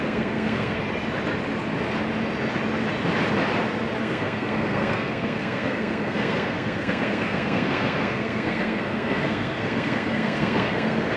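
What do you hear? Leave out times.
Freight cars rolling past on the rails: a steady rumble of steel wheels with a low drone and an occasional click over the rail joints.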